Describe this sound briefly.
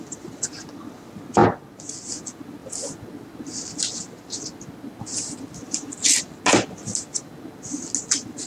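Hands handling trading cards: short scratchy slides of card against card and table.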